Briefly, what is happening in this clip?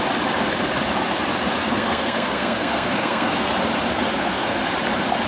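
A small waterfall in a mountain stream, pouring over rock ledges into a pool: a steady, unbroken rush of water.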